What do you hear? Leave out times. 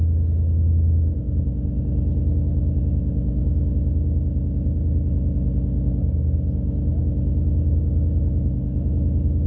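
BMW E39 M5's 4.9-litre V8 idling steadily through a custom exhaust, heard from behind the quad tailpipes in an underground concrete car park.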